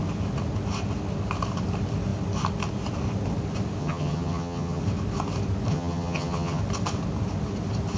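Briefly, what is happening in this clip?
Paper crinkling and rustling between the fingers as a small pleated paper strip is creased and folded by hand.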